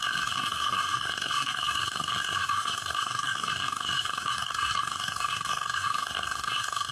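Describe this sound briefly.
Vacuum pump running steadily, pumping the air out of a glass bell jar that holds a beaker of water, to bring the water to a boil at room temperature. A constant hum with a fast pulsing beneath it.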